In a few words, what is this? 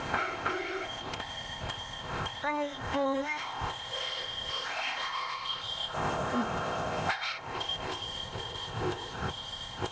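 truck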